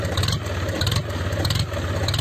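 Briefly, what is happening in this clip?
Mini tractor engine running.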